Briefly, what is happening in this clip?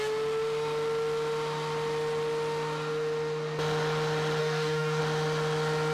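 DeWalt DW735 thickness planer starting up.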